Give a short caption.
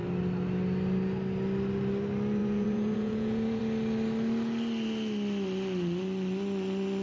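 Turbo-diesel pickup truck engine held at high revs under full load while pulling a sled.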